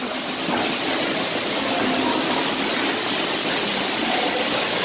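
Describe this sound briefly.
Steady rushing of an underground cave waterfall, growing slowly louder.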